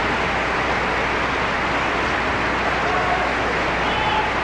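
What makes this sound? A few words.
applause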